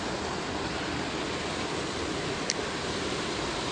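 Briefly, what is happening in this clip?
Steady rush of a mountain creek's flowing water.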